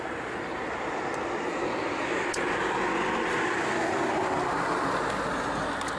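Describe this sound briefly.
A car passing by.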